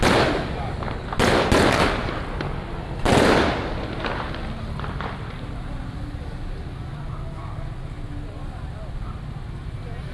temple fair, Baishatun Matsu Pilgrimage Procession, Firecrackers and fireworks